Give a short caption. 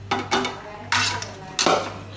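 A metal perforated spoon knocking and scraping against a cooking pot and a steel mixer-grinder jar as cooked tomatoes are scooped from one to the other: about half a dozen sharp clinks.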